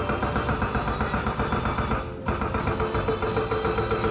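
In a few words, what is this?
hydraulic breaker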